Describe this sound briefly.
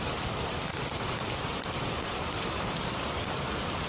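Steady rain: an even hiss of rainfall with scattered louder single drop ticks.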